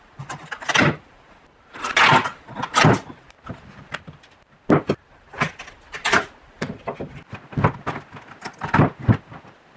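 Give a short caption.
Wood chisel prying and scraping rotten wood and loose bark off an old oak board: irregular knocks and cracks as pieces split away and drop on the wooden bench, with a few longer scraping strokes.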